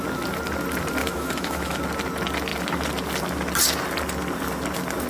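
Pot of bamboo-shoot curry bubbling steadily at the boil, with a brief hiss about three and a half seconds in.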